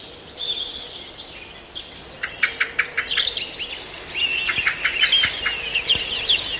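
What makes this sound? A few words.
bird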